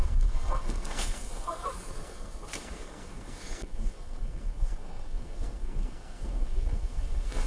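Wind buffeting the microphone in a deep rumble. A few short honking bird calls sound in the first two seconds.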